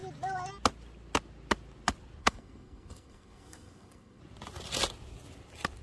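Machete chopping through the green stalk of a banana bunch to cut off the hands: five sharp chops in quick succession starting about a second in, a few fainter cuts after, and a longer scraping crunch about five seconds in.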